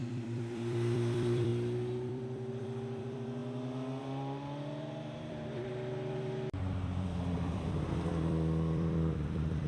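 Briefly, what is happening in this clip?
Sport motorcycle engines accelerating through bends, their pitch climbing as they rev and dropping at gear changes. The sound changes abruptly a few times as one bike's pass gives way to another's.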